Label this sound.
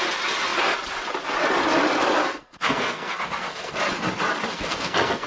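snow shovel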